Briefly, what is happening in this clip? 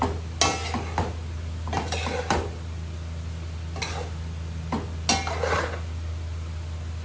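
Metal spatula and spoon scraping and knocking against a metal pot as stir-fried noodles are tossed, in a dozen or so short, irregular strokes. A steady low hum runs underneath.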